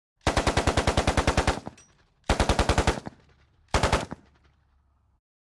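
Automatic machine gun firing in three bursts at about ten rounds a second: a long burst of over a second, a shorter one, then a brief one. Each burst trails off in a reverberant tail.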